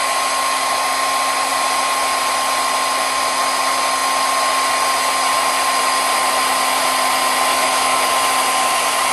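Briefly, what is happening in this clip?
Hair dryer running steadily on its high setting: a constant whine over the rush of blown air, with no change in speed.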